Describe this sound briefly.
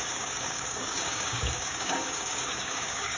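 Pork stir-fry sizzling steadily in a frying pan, with scattered knocks and scrapes of a wooden spoon against the pan as it is stirred.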